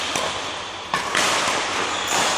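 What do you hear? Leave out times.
Badminton court shoes stamping and squeaking on an indoor court floor during a footwork drill.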